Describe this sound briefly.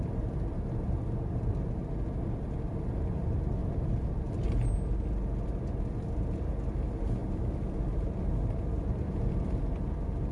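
Road and engine noise heard from inside a moving car's cabin: a steady low rumble of tyres and engine while cruising.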